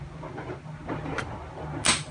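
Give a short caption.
Spring-loaded desoldering pump (solder sucker) being cocked and fired, giving about ten sharp snaps, several in close pairs, as solder is sucked off the triac's joints on a washing machine control board.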